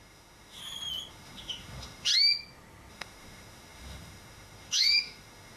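Domestic canary calling: a few soft chirps about half a second in, then two loud upward-sweeping call notes about two and a half seconds apart.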